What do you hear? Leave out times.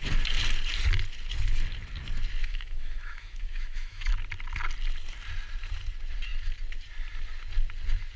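Mountain bike descending a rocky trail at speed: tyres rolling and crunching over rock slab and loose gravel.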